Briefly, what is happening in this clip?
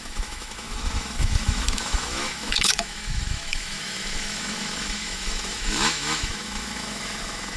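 Enduro motorcycle engine revving and easing off again and again as the bike rides a rough trail, with a couple of sharp knocks from the bike going over bumps.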